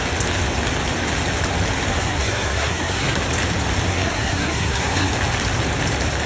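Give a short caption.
Steady rain falling, an even hiss with faint scattered drops ticking through it.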